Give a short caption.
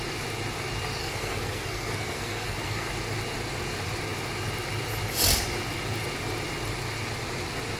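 Steady low mechanical hum with a hiss over it.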